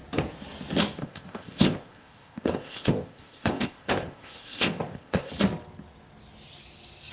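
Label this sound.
scraper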